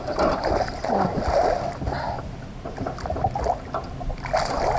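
Water slapping and lapping against a fishing boat's hull, with scattered small knocks and clicks on deck.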